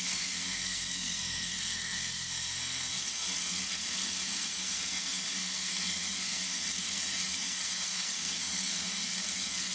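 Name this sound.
power drill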